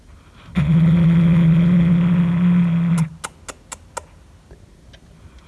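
Tuxedo cat growling low and steadily for about two and a half seconds while holding a feather toy in its mouth: a possessive growl, guarding the toy. A few short, sharp clicks follow.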